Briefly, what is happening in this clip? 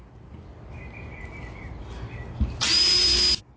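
Cordless drill running against the refrigerator door's sheet metal at the drip-tray mounting marks.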